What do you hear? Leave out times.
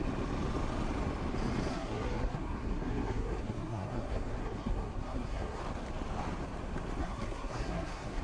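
Kawasaki Versys motorcycle cruising on the open road: steady wind noise on the microphone mixed with engine and tyre noise, loud and unbroken.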